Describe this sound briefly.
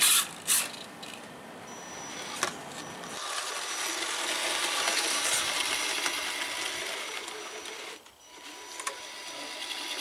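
Hobby servos on a 3D-printed RC snow plow whirring in short repeated bursts as they raise, lower and angle the blade.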